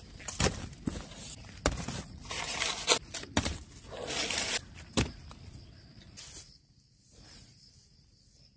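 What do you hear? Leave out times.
Dry corn plants rustling and crackling while corn is picked by hand, with many sharp snaps and knocks among the rustle.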